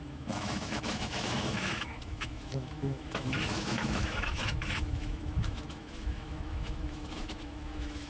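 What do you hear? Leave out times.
German yellow jackets buzzing steadily around their exposed paper nest, a low continuous hum.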